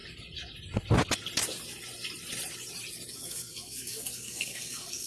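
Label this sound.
running water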